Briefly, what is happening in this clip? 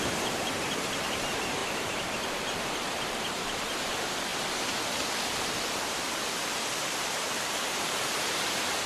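Surf breaking and washing up a beach.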